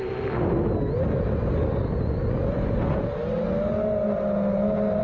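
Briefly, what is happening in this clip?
FPV quadcopter's motors and propellers whining over a rush of wind.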